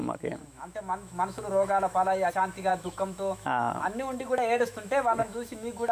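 A man talking steadily, with a thin, steady high-pitched trill of crickets running underneath.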